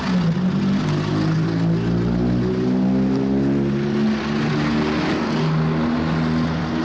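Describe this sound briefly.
A motor vehicle's engine running steadily amid road noise.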